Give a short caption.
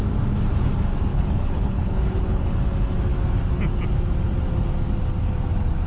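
BMW E60 M5's S85 V10 through a straight-piped exhaust, heard from inside the cabin while driving.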